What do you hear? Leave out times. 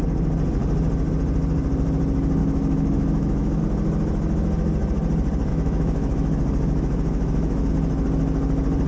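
Helicopter engine and rotor running steadily: a loud, even drone with a fast beat from the rotor blades.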